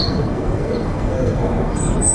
Île Renote, Trégastel, France - Robin Redbreast and distant sea [Ile Renote ]
Un Rouge-gorge dans un arbre, la mer et du vent en arrière plan.
A Robin Redbreast close and the sea heard from the other side of the peninsula.
April 2019.